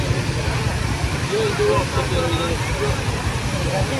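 A steady low rumble of outdoor ambience with faint voices of people talking at a distance.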